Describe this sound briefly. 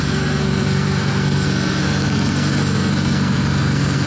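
Car engine idling steadily, a low even hum that holds without change.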